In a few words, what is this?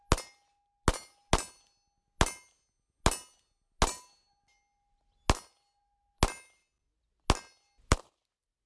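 pistol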